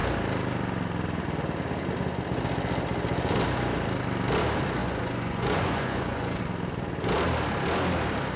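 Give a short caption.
Go-kart engine running at idle.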